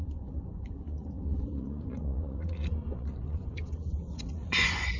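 Steady low road rumble inside a moving car, with faint small clicks and swallows of drinking from a seltzer can. A short, loud hiss comes about five seconds in.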